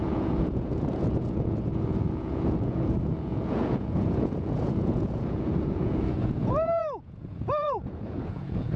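Wind rushing over a motorcycle rider's helmet-camera microphone, with the motorcycle's engine humming steadily underneath. About six and a half seconds in come two short shouts a second apart, each rising then falling in pitch.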